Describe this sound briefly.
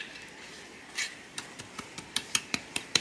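Metal hand trowel chopping and scraping through dry, clumpy soil, in quick runs of gritty clicks that come and go. Small birds chirp now and then in the background.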